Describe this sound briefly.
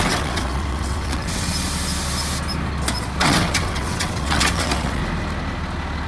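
Automated side-loader garbage truck working a wheeled recycling cart: the diesel engine runs steadily while the hydraulic arm grabs, lifts and dumps the cart, with scattered clanks and short air hisses.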